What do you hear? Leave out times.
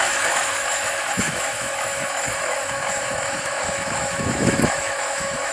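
SteppIR element housing unit's motor and gear train reeling its antenna tape element back onto the spool, retracting the element.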